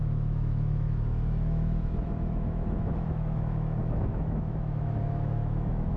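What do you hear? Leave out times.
Polaris General XP 1000 side-by-side's parallel-twin engine running as it drives slowly, heard from the cab. Its pitch shifts with speed.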